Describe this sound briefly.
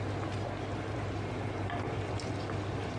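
Chopped onion, carrot and minced meat frying in a stainless steel pot while being stirred with a wooden spoon.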